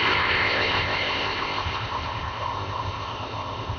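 Electric multiple-unit local train running past on the rails, its rumble and wheel noise fading steadily as the last coach goes by and moves away.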